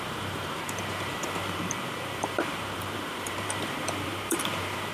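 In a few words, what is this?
computer clicks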